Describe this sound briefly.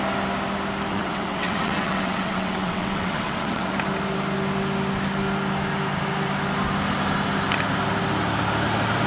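Car engine running steadily as a sedan drives up and turns into a driveway, with tyre and road noise.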